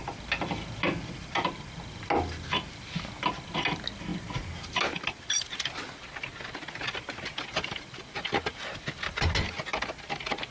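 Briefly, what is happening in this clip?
Spanner working the lower nut of a classic Mini's rear shock absorber loose: irregular metallic clicks and taps.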